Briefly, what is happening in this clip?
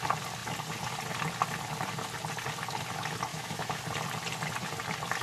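A whole cornstarch-coated gourami deep-frying in a pot of hot oil: a steady bubbling, crackling sizzle, with a wooden spoon basting the oil over the fish.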